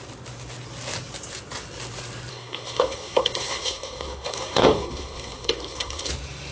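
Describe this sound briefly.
Plastic cling wrap being pulled off its roll and crinkled around a ball of pie dough, with scattered rustling and small clicks.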